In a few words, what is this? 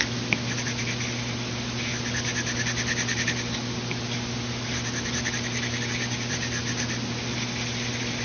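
colored pencil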